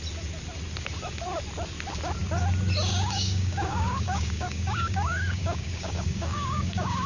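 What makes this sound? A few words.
guinea pig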